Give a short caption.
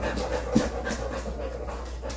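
Boxer dog panting in a run of quick, uneven breaths.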